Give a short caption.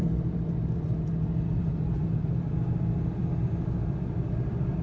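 A pickup truck's engine running and its tyres on the road, heard as a steady drone from inside the cab while driving at a steady speed.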